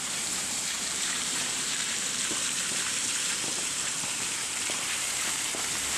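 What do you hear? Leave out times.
Steady rain with the even noise of tyres on the wet road as cars pass close by.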